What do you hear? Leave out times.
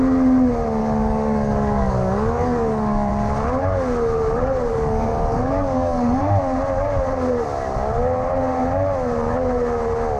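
Outboard jet motor running hard.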